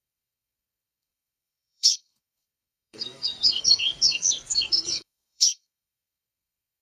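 Yellow-bellied seedeater (papa-capim) singing a quick, warbled 'grego flautado' phrase about two seconds long, with a single short high call note shortly before it and another just after.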